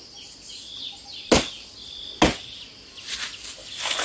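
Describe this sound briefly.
Knife chopping through branches and brush: single sharp strokes.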